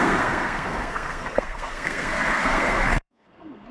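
Small waves washing over sand in shallow water, a steady rushing wash with a few small splashes, that cuts off abruptly about three seconds in. Faint voices follow.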